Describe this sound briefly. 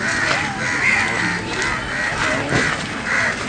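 Birds calling.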